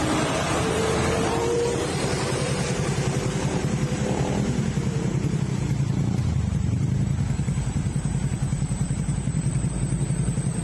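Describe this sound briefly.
Diesel truck engines running at low speed as heavily loaded trucks creep past at close range.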